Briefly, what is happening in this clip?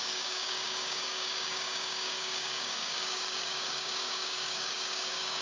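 Angle grinder with an abrasive disc grinding a steel hammer head: a loud, steady grinding hiss over the motor's whine.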